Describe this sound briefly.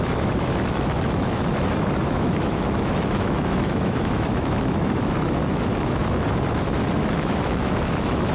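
Weight-shift microlight trike in cruising flight: a steady rush of wind over the microphone mixed with the drone of its pusher engine and propeller.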